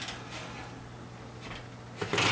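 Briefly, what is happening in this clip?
Metal baking sheets scraping and clattering against the wire oven racks as they are slid in, in two bursts.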